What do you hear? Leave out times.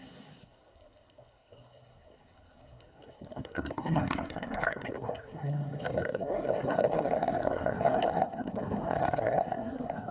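Scuba diver breathing through a regulator, heard underwater.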